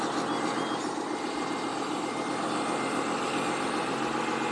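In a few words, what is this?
RC wheel loader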